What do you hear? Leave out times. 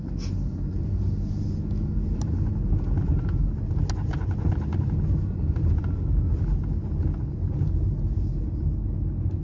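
Car driving.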